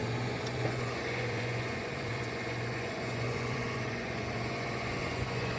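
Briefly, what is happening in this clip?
The diesel engine of a 2016 John Deere 3039R compact tractor running steadily at an even speed as the tractor drives slowly about on gravel.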